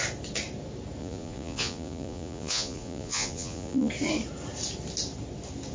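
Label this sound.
handling noise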